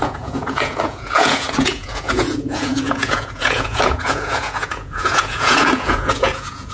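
Hands unpacking an LED bulb from its box: irregular rubbing, scraping and clicking of the packaging, with a few louder knocks.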